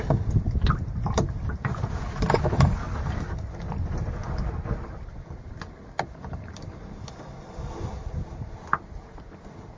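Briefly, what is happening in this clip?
Mourning dove cooing over the lapping of water against a kayak, with a few sharp knocks of paddle or hands against the boat.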